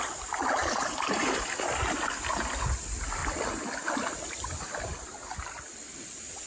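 Feet wading through shallow river water, sloshing and splashing over a rocky bottom. The splashes come thick at first and thin out, getting quieter toward the end.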